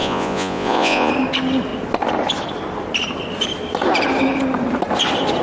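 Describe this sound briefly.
Hard-court tennis rally.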